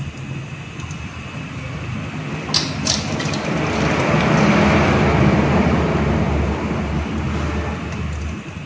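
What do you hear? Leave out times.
Water sloshing and dripping in a steel pot as boiled chicken feet are lifted and moved with chopsticks.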